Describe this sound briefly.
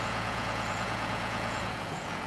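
Fendt Favorit 822 tractor's six-cylinder diesel engine running under load while its hydraulic dump trailer tips a load of soil.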